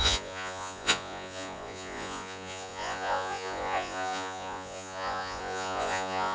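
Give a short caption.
Background chatter of people around a street food stall.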